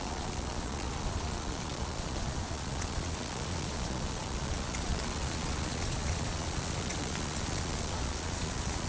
Tempelhofer Feld, Berlin, Deutschland - wind in poplar trees
place revisited, autumn saturday, cold wind
(Sony PCM D50, DPA4060)
Berlin, Germany, 22 November 2014